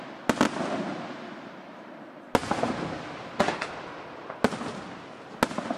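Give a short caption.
Aerial fireworks display.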